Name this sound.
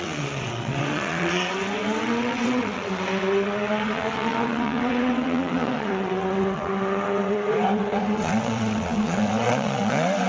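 car engine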